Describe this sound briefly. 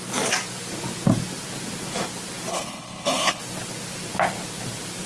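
A hand tool cutting and scraping through a thick slab of clay on a work table: faint scratchy rubbing broken by a few short taps.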